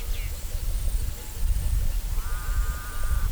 Wondo Genet, Sidama, Éthiopie - marécages écho
wetlands near Wondo Genet
9 December 2011, 08:56